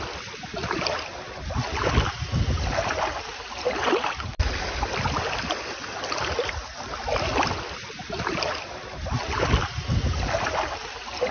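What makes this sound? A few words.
wading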